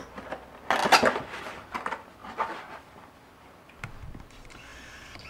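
Packaging being handled: a cardboard box and a cord pack scraped and knocked as the pack is pulled out. Irregular clicks and short rustling scrapes, the loudest about a second in.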